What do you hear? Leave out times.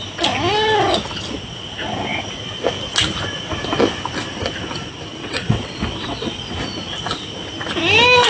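A cat meowing repeatedly: a dozen or so separate meows, each rising and falling in pitch, with a few sharp clicks between them.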